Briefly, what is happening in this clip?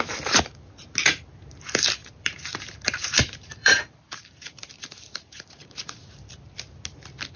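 Hands pulling apart and tearing a blue moulded slime add-in, with crisp crackling and tearing.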